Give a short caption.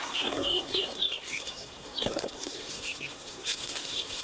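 Birds chirping faintly in short, scattered chirps, with a few soft clicks.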